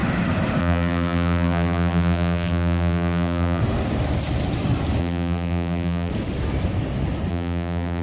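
Steady low rumble of a motor vehicle engine running, with a constant hum under an even wash of noise.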